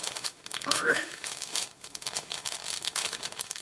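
Thin clear plastic bag crinkling and crackling as it is handled and pulled open with the fingers, in quick irregular bursts.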